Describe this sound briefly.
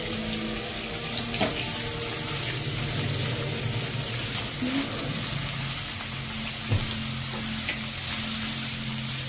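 Sliced onion and carrot strips sizzling in hot oil in an iron kadai while being stir-fried with a spatula, with a few sharp knocks of the spatula on the pan. A steady low hum runs underneath.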